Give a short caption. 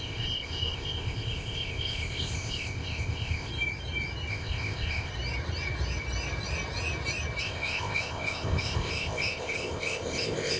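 Loaded freight cars, covered hoppers and tank cars, rolling past with a steady rumble of steel wheels on rail.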